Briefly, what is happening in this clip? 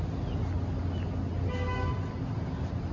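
Outdoor ambience.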